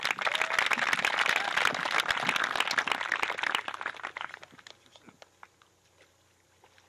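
A crowd applauding. The dense clapping lasts about four seconds, then thins out to a few scattered claps.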